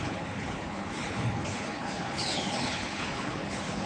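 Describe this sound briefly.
Steady industrial din of a car-body welding shop, with machinery noise and a faint steady tone.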